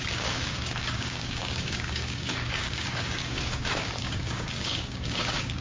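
Aluminum foil crinkling and crackling as it is folded and crimped by hand into a sealed packet, a continuous run of small irregular crackles.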